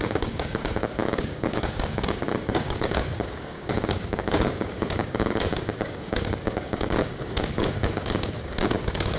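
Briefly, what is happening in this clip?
Ground-level fireworks firing at close range.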